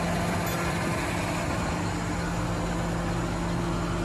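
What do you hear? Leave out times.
John Deere 6190R tractor's six-cylinder diesel engine idling steadily.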